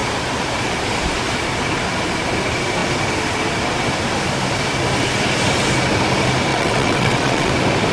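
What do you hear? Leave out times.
British Rail Class 31 diesel-electric locomotive running slowly as it approaches, its engine and wheels growing steadily louder, with a steady high tone throughout.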